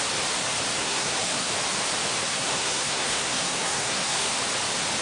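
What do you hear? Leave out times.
Steady rushing of river water over rocks.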